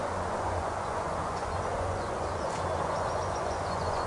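Outdoor ambience: a steady low rumble and hiss, with faint birds chirping in the background, mostly in the second half.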